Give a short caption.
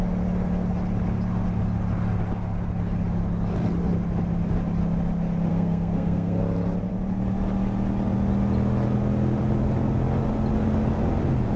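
Yamaha MT-07's parallel-twin engine through an Akrapovic exhaust, running steadily at cruising speed on the move.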